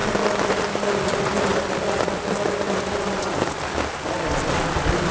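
Heavy rain pouring down onto the paved street and a fabric awning overhead, a dense, steady hiss of drops. A low rumble rises under it near the end.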